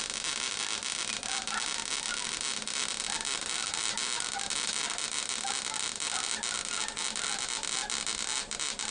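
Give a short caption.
Home-made belt grinder, driven by a 1 hp pool pump motor, grinding metal: a loud, even hiss of the abrasive belt on the workpiece, scattered with crackles.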